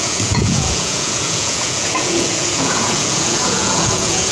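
Minced meat and tomato masala sizzling steadily in a steel pot as cubed potatoes are added, with a soft thump about half a second in and a couple of light clicks later.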